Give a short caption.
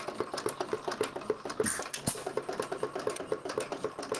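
1912 United 1½ hp stationary engine running: a fast, steady clatter from its valve gear and spinning flywheels.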